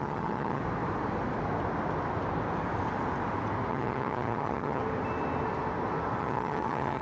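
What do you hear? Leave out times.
Steady city traffic ambience, a low even rumble of distant vehicles fading up from silence.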